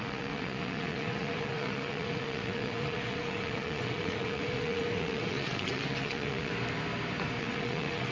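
A steady machine hum holding one constant tone over an even rush of noise, with a few faint clicks about six seconds in.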